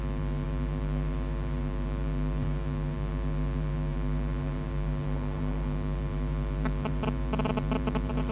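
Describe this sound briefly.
Steady electrical mains hum.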